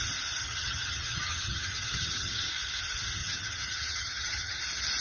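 Zucchini and eggplant slices sizzling on a hot steel griddle over an open fire: a steady hiss, with a low, uneven rumble underneath.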